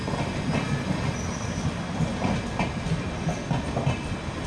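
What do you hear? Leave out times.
Indian express passenger train running at speed, heard from an open coach doorway: a steady rumble with irregular clatter of wheels over rail joints.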